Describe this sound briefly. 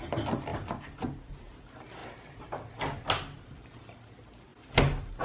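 Freshly made glitter slime being kneaded and stretched by hand, giving irregular sticky clicks and pops.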